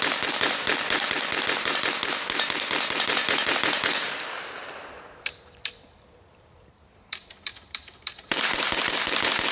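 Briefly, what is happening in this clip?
Tippmann TG-900 hand-cranked 9mm Gatling gun firing rapid strings of shots as the crank turns.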